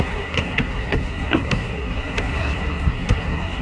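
Footsteps on wooden stairs and decking, irregular knocks of several people walking up, over a steady low rumble.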